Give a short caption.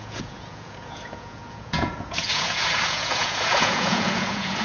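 About 4.5 gallons of water poured from a large plastic beverage cooler into a stainless steel stockpot. A few knocks and clicks as the cooler is handled and tipped.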